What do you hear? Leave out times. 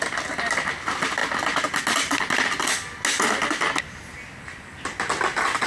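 Two-wheeled self-balancing scooters (hoverboards) tumbling and rolling down an asphalt slope.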